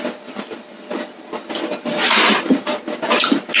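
Mouth sounds of someone tasting chili paste: soft lip smacks and clicks, with a short breath or sniff about two seconds in.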